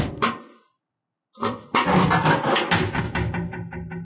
1970 VW Bug trunk lid
Opening and closing the engine compartment lid.
Bug, car, close, hinge, old, trunk, VW